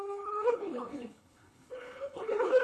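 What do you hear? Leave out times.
Wordless human cries.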